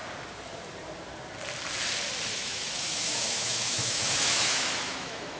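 Fountain water jets spraying and splashing down with a steady hiss. The hiss swells about one and a half seconds in as the jets surge, then falls back near the end.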